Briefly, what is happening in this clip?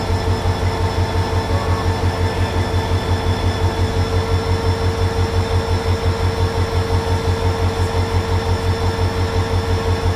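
A standing passenger train's diesel engine running at idle: a steady, fast, even pulsing throb with a constant whine on top, unchanging throughout.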